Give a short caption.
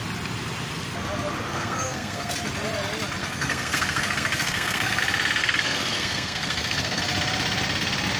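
Street traffic noise with motorcycle and scooter engines running and passing, and people talking in the background.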